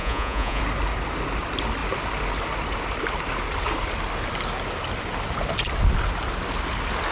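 Steady rush of flowing river current, with a short sharp knock about five and a half seconds in.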